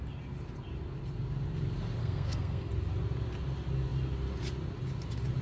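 Low steady engine rumble from a motor vehicle running nearby, growing louder about a second in, with a few sharp ticks over it.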